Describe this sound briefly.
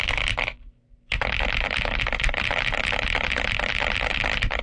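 Fast typing on a Zuoya GMK87 mechanical keyboard with MMD Holy Panda V3 tactile switches and XVX Damaged Mecha dye-sub PBT Cherry-profile keycaps.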